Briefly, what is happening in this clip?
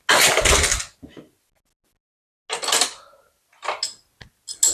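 Scattered short handling noises.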